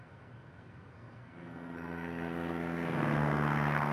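Propeller aircraft engine hum fading in from about one and a half seconds in and growing steadily louder.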